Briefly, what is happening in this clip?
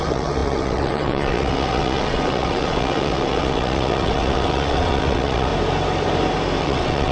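Kubota BX23S compact tractor's three-cylinder diesel running steadily under load, driving a front-mounted snowblower that is throwing heavy wet snow. A thin steady whine sits over the engine.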